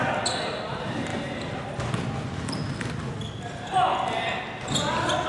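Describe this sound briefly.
Basketball game sounds in a large indoor hall: a ball bouncing on the court now and then, under players' and spectators' voices calling out.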